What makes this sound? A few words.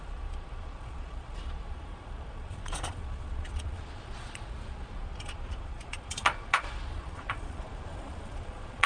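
hand tools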